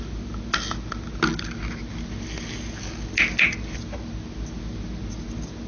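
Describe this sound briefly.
Hard plastic toy containers handled by hand: scattered light clicks and taps.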